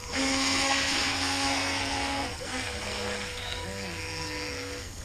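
Small RC jet boat running on the water: the electric motor's whine and the hiss of water from the jet pump. It starts about half a second in, the pitch shifts as the throttle changes partway through, and it drops off shortly before the end.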